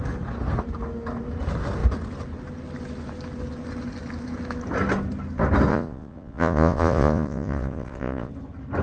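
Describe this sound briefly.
Crawler excavator's diesel engine running under load, with the steel bucket scraping and knocking against rock and rubble: a series of loud clanks and crunches of stone over the steady engine note.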